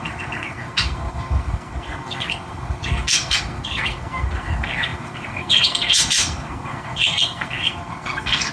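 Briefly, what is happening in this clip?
Budgerigars chirping in short, scattered calls.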